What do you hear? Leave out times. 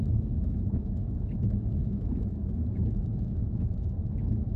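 Steady low rumble of a moving vehicle's engine and tyres heard from inside the cabin.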